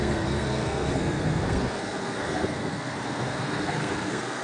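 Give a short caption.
A steady low engine drone.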